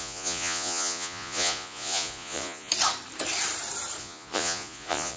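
Spatula stirring and scraping a thick mash of ghee-roasted bread and freshly added sugar around a kadai, in irregular strokes about once or twice a second, with a light sizzle under it; the sugar is being stirred in to melt.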